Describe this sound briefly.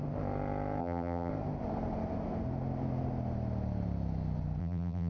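Yamaha MT-07's 689 cc parallel-twin engine heard from the rider's seat under way.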